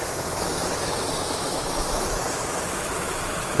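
Stream water running steadily.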